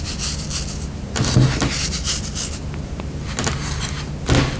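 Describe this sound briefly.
Dry bread crumbs rustling and scratching as a potato corn dog is rolled and pressed into them in a glass dish, with a few soft knocks against the dish.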